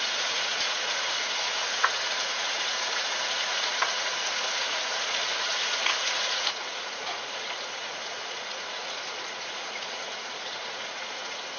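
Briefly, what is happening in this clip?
Minced meat sizzling steadily in a nonstick frying pan.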